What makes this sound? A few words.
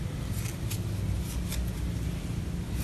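crochet hook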